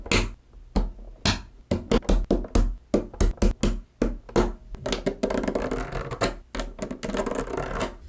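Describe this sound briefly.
Small magnetic balls clicking and snapping together as they are set into rows, in quick runs of sharp clicks.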